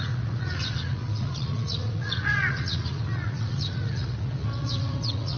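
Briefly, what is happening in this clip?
Wild birds calling.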